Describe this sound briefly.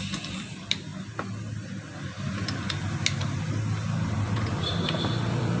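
Sharp metal clicks and ticks from a wrench turning a gear puller's screw as it draws the clutch off a car A/C compressor.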